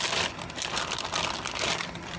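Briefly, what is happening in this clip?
Hard plastic carry case being opened, with scattered sharp clicks and knocks from its lid and latches.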